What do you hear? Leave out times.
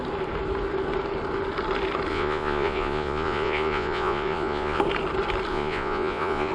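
Bicycle rolling along a packed dirt trail: steady tyre noise on the surface with a steady low hum and a light patter of small grit.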